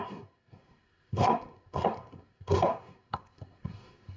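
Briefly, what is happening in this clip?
A kitchen knife dicing an onion on a wooden cutting board.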